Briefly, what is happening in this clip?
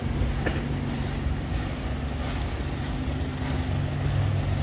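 Street traffic.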